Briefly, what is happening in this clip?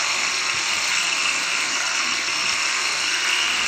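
Lockheed Martin F-35B's F135 jet engine running with its lift fan engaged, in short-takeoff/vertical-landing mode.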